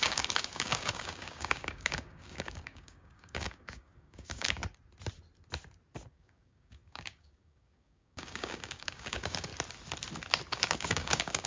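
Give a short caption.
Plastic snack bag crinkling as it is handled and turned over.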